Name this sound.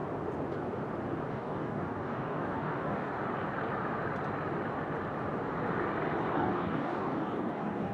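vehicle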